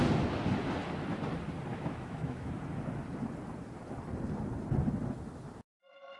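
Thunder with rain: a sudden loud crack, then a rolling rumble over steady rain, swelling again about five seconds in before cutting off abruptly. A sustained, slightly falling tone with overtones starts just after.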